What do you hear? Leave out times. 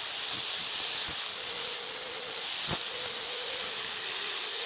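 Angle grinder starting up with a high whine and grinding down the weld beads on a welded steel hinge.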